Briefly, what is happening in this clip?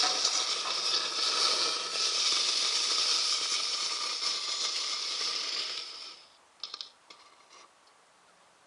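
Firework burning inside a metal mailbox, giving a loud, steady hiss as it sprays sparks out of the slot.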